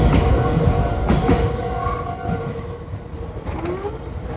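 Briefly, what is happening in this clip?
Meitetsu 5700 series electric train passing over a level crossing.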